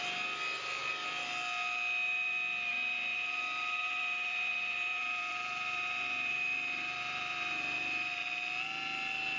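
High-speed variable-speed rotary buffer running steadily, with a yellow wool pad working cutting compound into wet-sanded car paint: the first cutting stage of buffing. A steady motor whine whose pitch steps up slightly about three-quarters of the way through.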